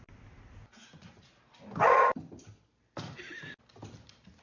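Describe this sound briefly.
A dog barking.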